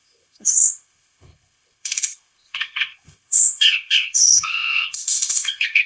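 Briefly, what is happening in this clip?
Male brown-chested jungle flycatcher singing.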